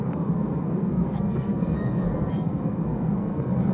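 Steady pitch-side ambience of a football match: an even background rumble with a few faint, distant shouts about halfway through.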